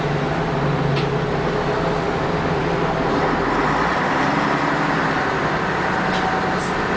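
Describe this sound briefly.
Scania double-decker bus heard from inside the passenger saloon while under way: engine and drivetrain running steadily. The engine note grows louder and brighter over two long stretches as the bus drives on.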